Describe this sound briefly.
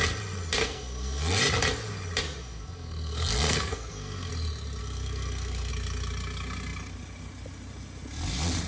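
Audi RS3 8V's turbocharged 2.5-litre five-cylinder engine through an Armytrix aftermarket exhaust, stationary and being revved: loud, sharp blips that rise and fall quickly, repeated many times, with spells of idle between the runs of revs.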